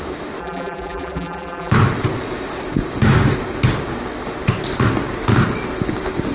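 Football being juggled and kicked by a boy doing freestyle tricks, bouncing off his feet and the hard stage floor: a run of irregular thuds that begins about one and a half seconds in, the loudest a quick pair near the middle.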